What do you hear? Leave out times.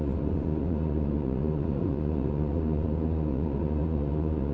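Steady cabin drone of an Airbus A320neo in the climb, heard from a window seat over the wing: a deep hum from its CFM LEAP-1A engines under the rush of air past the fuselage, with a faint steady high tone.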